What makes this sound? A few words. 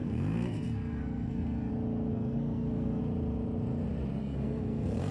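ATV engine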